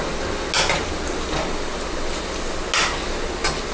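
Ragi and spinach pakodis deep-frying in a kadai of hot oil while being turned with a metal slotted spoon: a faint sizzle broken by about four sharp clicks.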